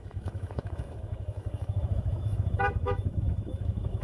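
Vehicle engine running with a low rumble, and a horn sounding two short toots about three seconds in.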